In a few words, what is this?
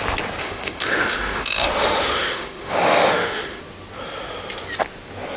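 footsteps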